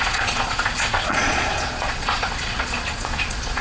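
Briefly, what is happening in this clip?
Tempura-battered whiting fillets sizzling as they fry in hot oil, with scattered clicks and scrapes of a metal utensil against the pan as they are turned and lifted.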